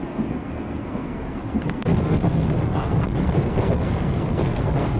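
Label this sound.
train carriage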